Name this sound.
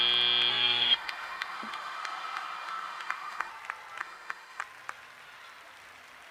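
horn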